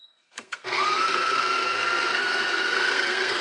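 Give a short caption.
Breville espresso machine with built-in burr grinder.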